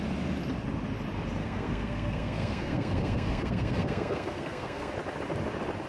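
Road noise from a car driving through city traffic, with wind rushing over the microphone. It swells for a second or so about two and a half seconds in, then eases off.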